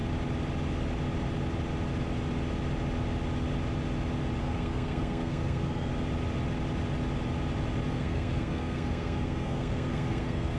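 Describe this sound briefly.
Piper PA28 light aircraft's piston engine and propeller droning steadily in level cruise, set at about 2400 RPM for a fast cruise.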